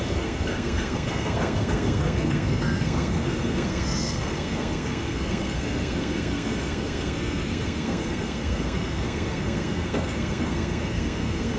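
Freight train of covered hopper wagons rolling steadily past, with a continuous rumble of wheels on rail. A brief faint high squeal comes about three and a half seconds in.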